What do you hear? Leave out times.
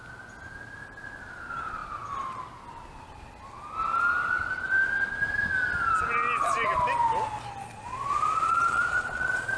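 Emergency vehicle siren wailing.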